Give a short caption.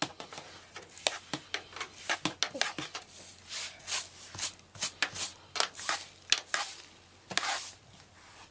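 Pink rubber grooming brush stroked over and over through a cat's short fur: rapid, repeated brushing strokes.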